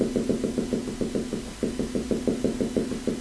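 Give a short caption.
Rapid tapping on the glass of a Jamboard touchscreen as its on-screen keyboard is typed on: one tap.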